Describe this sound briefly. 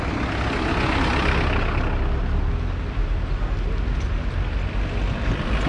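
Street traffic.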